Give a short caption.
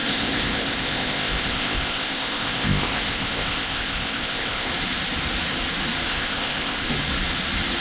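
Steady hiss of a steam locomotive with the rumble of a slow-moving train.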